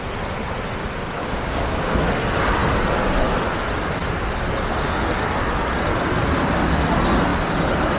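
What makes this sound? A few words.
sea waves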